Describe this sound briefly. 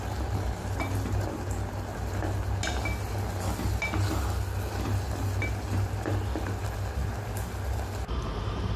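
Wooden spatula stirring a thick mash of jackfruit and coconut paste in a pressure cooker pot, with scattered taps and scrapes against the pot, over a steady low hum.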